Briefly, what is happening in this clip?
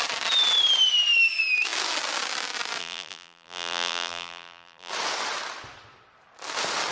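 Whistling fireworks going off one after another, about eight in a row, each a falling whistle over a crackling hiss.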